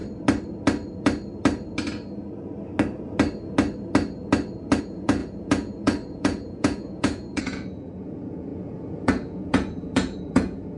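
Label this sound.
hammer on anvil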